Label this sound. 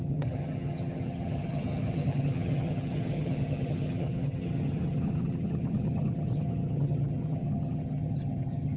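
car engine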